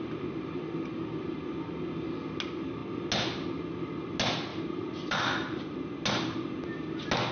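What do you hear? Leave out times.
Blacksmith's hammer striking a red-hot O1 tool-steel knife blank laid over a hardy tool on the anvil, forging a groove into it.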